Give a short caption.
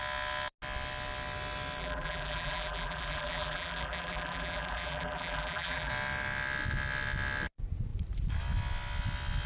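Hatteker cordless electric hair clippers buzzing steadily while cutting short grey hair close to the scalp.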